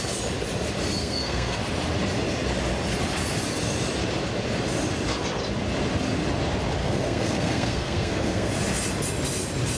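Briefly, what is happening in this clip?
Freight train cars rolling steadily past on jointed track: a continuous rumble of steel wheels on rail, with clickety-clack over the joints and a few brief, thin wheel squeals.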